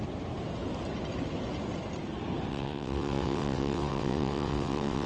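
Steady rushing noise of wind and breaking surf, a little louder from about three seconds in.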